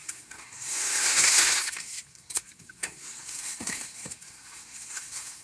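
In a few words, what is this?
concrete pour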